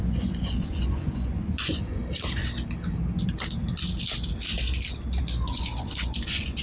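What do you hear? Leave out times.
Peeled masking tape being crumpled and handled: many short, crisp crinkling bursts.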